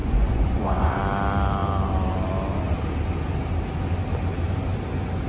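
Hot pot broth at the boil, a steady low rumble with hissing bubbling as the lid comes off. From about a half to two and a half seconds in, a person's voice holds one drawn-out tone over it. All sound cuts off suddenly near the end.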